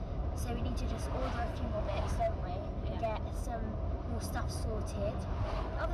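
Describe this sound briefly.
Steady low road and engine rumble inside a moving car's cabin, with a girl talking over it.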